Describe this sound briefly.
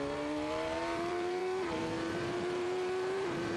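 Suzuki GSX-R K6 inline-four engine heard onboard at track speed with wind rushing past.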